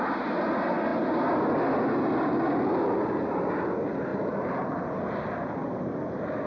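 F-16 Fighting Falcon single-engine jet passing and climbing away, a loud, rushing engine noise that peaks about one and a half seconds in and then eases off.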